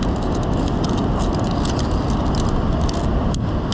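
Steady rushing wind on the microphone, with many light metallic clicks and jangles from via ferrata climbing gear: carabiners and lanyard on the steel safety cable.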